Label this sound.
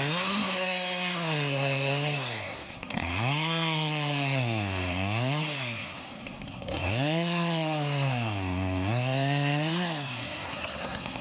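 chainsaw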